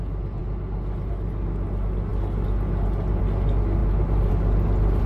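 Tour boat's engine running steadily under way, a low hum that grows slowly a little louder.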